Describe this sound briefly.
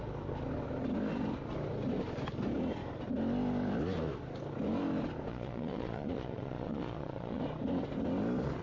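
Enduro dirt bike engine being ridden hard, its pitch climbing and dropping over and over as the throttle opens and closes.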